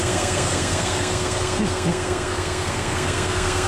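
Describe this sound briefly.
Tractor engine running steadily with the PTO driving the Monosem planter's vacuum fan: a continuous drone with a constant whine over it. The fan draws the vacuum that holds the corn seed on the seed plates.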